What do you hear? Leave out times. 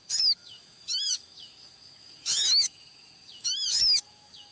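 Bird-lure recording of agitated brown-throated sunbird (kolibri kelapa) calls mixed with sogon calls.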